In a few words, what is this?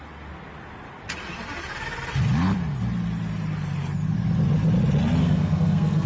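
car engine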